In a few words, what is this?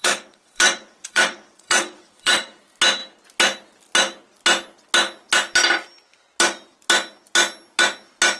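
anvil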